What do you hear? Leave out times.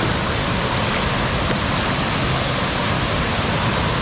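Steady rush of water from a wave pool's waves and the waterfalls pouring down an artificial volcano.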